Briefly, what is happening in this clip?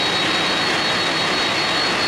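Boeing 747-400's four General Electric CF6-80C2 turbofans running at taxi power: a loud, steady jet roar with a high, even whine.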